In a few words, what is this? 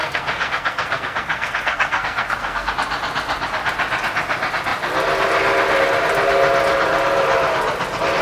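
steam whistle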